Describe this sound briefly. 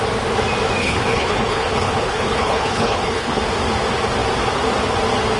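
Steady buzzing hum of a mass of honeybees around an open hive, just after a three-pound package colony has been shaken in and the bees are in the air.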